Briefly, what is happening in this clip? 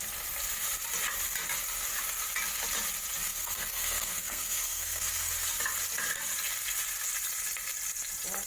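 Sliced onions sizzling in an aluminium pressure-cooker pot on a gas stove, a steady frying hiss, while a metal spoon stirs them and clicks and scrapes against the pot.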